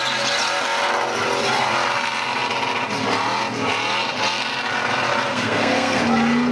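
Holden VR Commodore's engine revving hard during a burnout, with the rear tyres spinning and squealing. The revs dip briefly midway, then settle at a steadier, lower pitch near the end.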